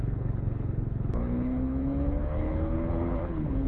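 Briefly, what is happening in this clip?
Bajaj Dominar 400's single-cylinder engine pulled hard through the gears.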